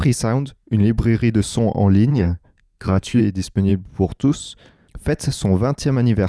Speech > Solo speech
Using a Tascam FR-AV2 and Shure SM58 Made by a half French half british Male in his late 20s. 2025 May 06
Anniversary, France, Tascam